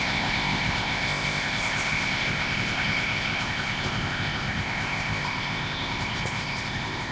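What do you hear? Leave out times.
HO scale model coal train running past: a steady engine-like drone from the GEVO locomotives mixed with the rolling of the coal hoppers on the track.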